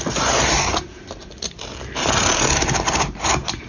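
Snap-off utility knife blade drawn through foam core board along a plastic ruler's edge: two cutting strokes, the first about a second long, the second starting about two seconds in and ending in a few short clicks.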